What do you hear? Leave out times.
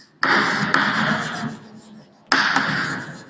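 Chalk writing on a chalkboard: about half a dozen strokes, each opening with a sharp tap of the chalk and trailing off in a scratchy rasp, with short pauses between them.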